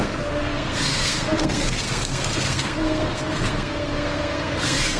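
Ponsse Scorpion King forest harvester running steadily, its engine and hydraulics making an even hum, with two brief hissing noises, about a second in and near the end.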